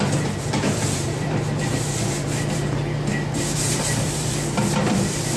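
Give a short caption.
A sponge scrubbing large round metal trays in a stainless steel sink, with knocks and clanks of the metal pans now and then. A steady low hum runs underneath.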